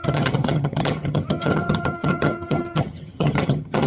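A string of firecrackers going off in a rapid, machine-gun-like run of sharp bangs that thins out near the end. A steady held tone sounds over it twice, briefly at the start and for over a second in the middle.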